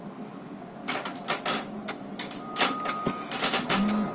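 Quick clusters of sharp clicks and taps from small hard parts being picked up and set down on a tabletop, with the loudest taps about a second and three seconds in.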